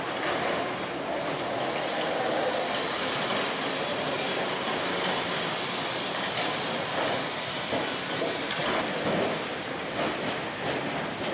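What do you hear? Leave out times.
Carris historic tram no. 722 running on street rails toward the listener and passing close: wheels rumbling and clattering over the track and points.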